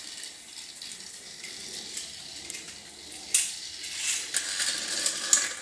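Battery-powered Thomas Trackmaster toy train and its plastic track set running faintly, a light mechanical whirring and rattling, with a sharp click about three seconds in.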